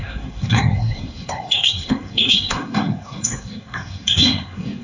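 European goldfinch giving short, sharp, high chirps, some in quick pairs and some single, from about one and a half seconds in. A low dull thump comes just under a second in.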